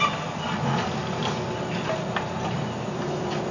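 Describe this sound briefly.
Ten-ton grapple truck's engine running steadily as its hydraulic knuckle boom works, with a few faint clicks.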